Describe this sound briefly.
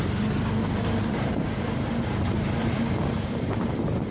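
Engine of a moving vehicle running with a steady hum, with wind rushing on the microphone.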